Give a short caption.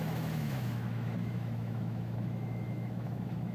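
Cabin sound of a Toyota FJ Cruiser's engine running as it drives through deep floodwater on the road.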